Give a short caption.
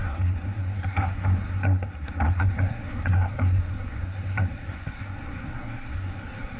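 Wind buffeting the microphone over water rushing and hissing along the hull of a sailboat moving fast under sail.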